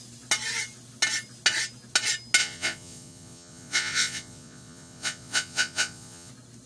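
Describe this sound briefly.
A utensil scraping and clinking against kitchenware in irregular runs of sharp clicks and short scrapes, as in stirring.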